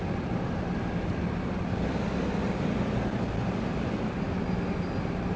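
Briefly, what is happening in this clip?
Steady low engine drone inside a ferry's vehicle deck, holding at one level with no sudden sounds.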